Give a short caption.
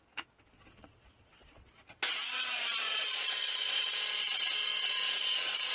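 Circular saw cutting through a hardwood butcher-block countertop.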